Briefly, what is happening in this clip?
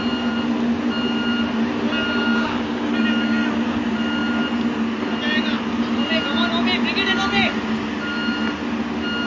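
A vehicle's reversing alarm beeping at an even pace over a steady low hum.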